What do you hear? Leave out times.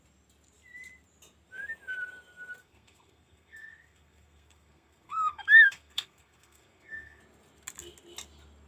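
Kaso-kaso songbird whistling in short clear phrases.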